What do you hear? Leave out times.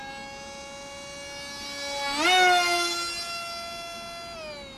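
Small electric foam RC jet model (a 600 mm YF-23) in fast flight, its motor giving a high whine.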